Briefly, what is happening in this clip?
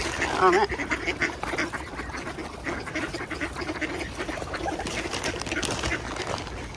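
A large flock of ducks quacking continuously, mixed with some honking calls.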